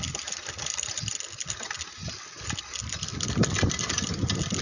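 Wind rumbling on the microphone and the rattle of a mountain bike riding fast over rough, grassy ground.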